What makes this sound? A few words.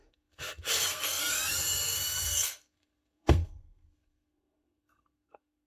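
drill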